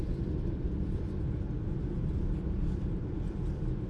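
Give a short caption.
Boeing 787-9 cabin noise during the takeoff roll: a steady low rumble of the engines at takeoff thrust and the wheels on the runway, heard from inside the cabin, with faint ticks now and then.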